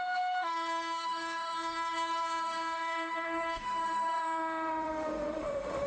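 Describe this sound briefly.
WAG-9 electric locomotive approaching at speed with a rising rumble.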